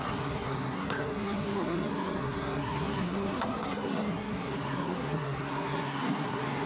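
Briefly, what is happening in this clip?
Hydraulic excavator's diesel engine running at a steady speed while it holds the lifted tractor on its bucket.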